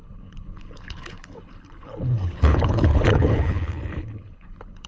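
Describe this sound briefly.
Sea water sloshing and gurgling around a waterproof camera held at the surface, with several loud surges as swells wash over it.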